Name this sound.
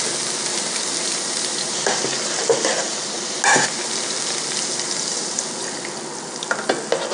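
sizzling roux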